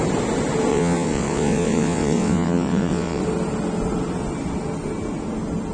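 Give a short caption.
Coaches of the 22615 Tirupati–Coimbatore Intercity Superfast Express running past at speed: a steady rumble and rattle of wheels on the track.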